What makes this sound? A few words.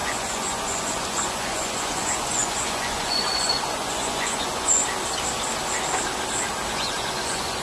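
sparrow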